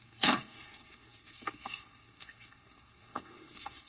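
A sharp click about half a second in, then a few faint clicks and taps: hand tools and parts being handled around the intake plenum of a truck's engine bay during disassembly.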